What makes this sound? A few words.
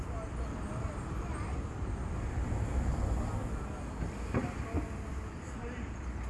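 street ambience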